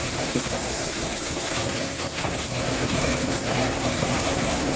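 Tractor-powered corn thresher running steadily under the tractor's engine drone, as ears of corn are fed into its hopper and threshed.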